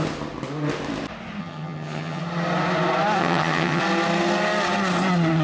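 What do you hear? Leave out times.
Rally cars driven flat out past the roadside one after another, engines revving hard, the pitch climbing and dropping at each gear change, with tyres sliding.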